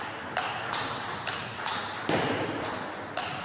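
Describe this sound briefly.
Table tennis rally.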